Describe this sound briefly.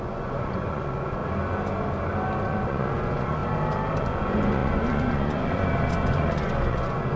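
Scania DSC12 12-litre turbocharged six-cylinder diesel, rear-mounted, heard from inside the coach while it drives. The engine note rises and falls several times as the revs change.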